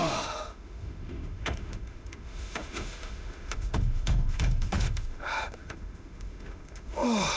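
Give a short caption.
Scattered metal knocks and clunks of pliers on a fitting and the pipework of an unvented hot-water cylinder while a stubbornly tight fitting is being forced undone, with a few heavier thumps.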